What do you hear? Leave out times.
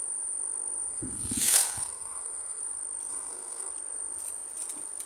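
Steady high-pitched chirring of insects, unbroken throughout, with a few sudden knocks and rustles.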